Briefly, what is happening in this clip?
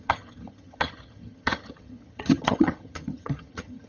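Irregular sharp knocks and clanks, several close together at times, of metal pans and a digging tool being handled as soil is moved by hand.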